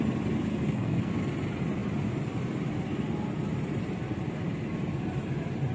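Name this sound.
train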